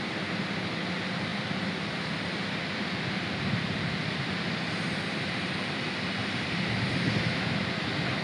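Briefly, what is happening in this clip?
Electric underslung crane running under test.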